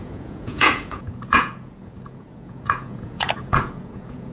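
Kitchen knife chopping walnut kernels on a wooden cutting board: irregular sharp chops, a few spaced strikes and then quicker ones after the middle and near the end.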